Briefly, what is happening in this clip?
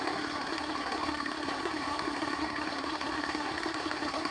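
8mm film projector running: a steady, unchanging mechanical whirr.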